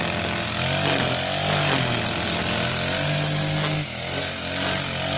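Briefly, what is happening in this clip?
Backpack brush cutter with an Ogawa GX35-type four-stroke engine running at high speed, its nylon trimmer line whirring as it cuts grass.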